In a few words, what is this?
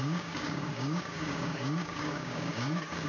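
car engine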